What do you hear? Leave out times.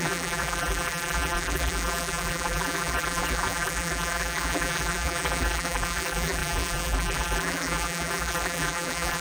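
Heavy downpour: rain falling steadily, an even hiss.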